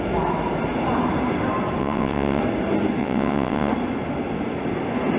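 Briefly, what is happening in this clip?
Double-deck regional express train pulling into a station platform, its coaches rolling past close by with steady wheel and running noise.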